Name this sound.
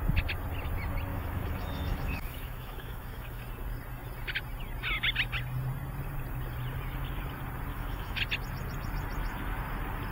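songbird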